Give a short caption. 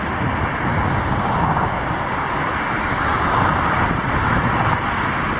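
Steady rushing outdoor noise with no words.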